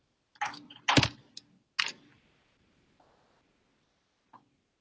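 A few computer keyboard keystrokes: a quick cluster of key presses in the first two seconds, then a single faint tap about four and a half seconds in.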